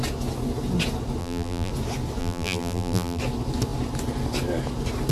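Steady low machine hum of a shop's background, with a few faint steady tones, and light clicks and rustles scattered through it, with one sharper tick near the end.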